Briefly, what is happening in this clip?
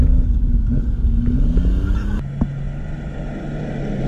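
Pickup truck engine revving as the truck climbs a sand dune, its pitch rising and falling, with heavy wind rumble on the microphone.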